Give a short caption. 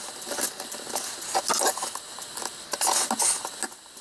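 Knife carving a notch into a wooden buck-saw arm by hand.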